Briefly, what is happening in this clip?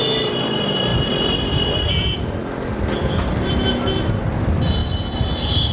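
Motorcycles and scooters running at low speed in a slow street procession, with crowd noise under the engines.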